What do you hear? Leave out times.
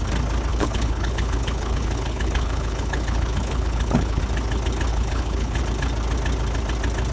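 Case 580D backhoe's four-cylinder diesel engine idling steadily while split firewood is tossed into its steel loader bucket, the pieces landing with a few short wooden clunks.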